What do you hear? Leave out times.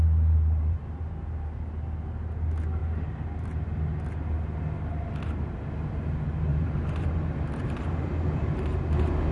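V/Line VLocity diesel multiple unit approaching and passing through the station.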